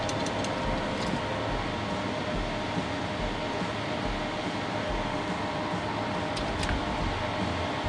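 Steady whir of the Stratasys Fortus 250 3D printer's fans, running with the door open, with a few light clicks, two of them close together near the end.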